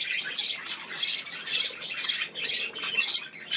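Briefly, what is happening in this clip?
A flock of budgerigars chattering and squawking without a pause, a dense overlapping mix of quick chirps and calls.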